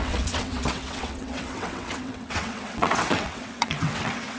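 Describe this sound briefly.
Scattered faint clicks and rustles of people moving about a small room, with camera handling noise, over a steady low hum.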